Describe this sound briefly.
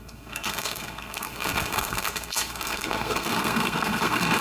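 A plastic snack bag of milk chocolate chips crinkling as it is handled and tipped over a bowl.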